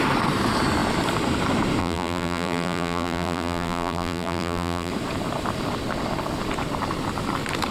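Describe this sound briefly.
Water boiling in a small pot on a backpacking canister stove: a steady bubbling hiss with scattered small clicks and crackles.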